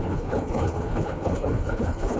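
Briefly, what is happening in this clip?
Front-loading washing machine in its wash cycle: the drum turns and laundry tumbles through soapy water, making a steady churning with many small irregular knocks and splashes.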